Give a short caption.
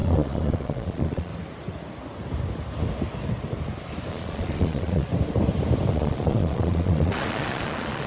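Gulf of Mexico surf breaking and washing up the beach, with wind buffeting the phone's microphone in gusts.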